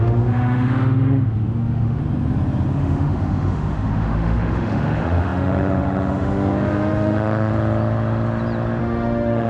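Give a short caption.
Road traffic on a city street: a steady low rumble of passing cars.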